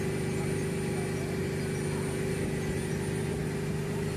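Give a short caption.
Motorboat engine running at a steady pitch under way, a continuous drone with a hiss of rushing water and wind over it.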